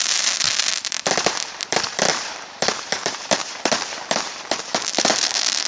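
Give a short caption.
Fireworks going off: many sharp bangs in quick succession over a steady hiss of crackling.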